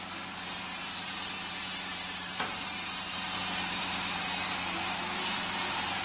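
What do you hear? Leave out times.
DST-40C ice cream wafer cone machine running.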